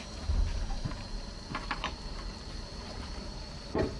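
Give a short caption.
Paper towels being pulled off a roll and laid out: a few sharp clicks and taps.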